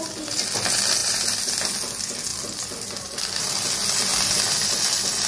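Marinated chicken pieces sizzling on a barbecue grill rack, a steady high hiss of fat and juices cooking, which grows louder a little past halfway.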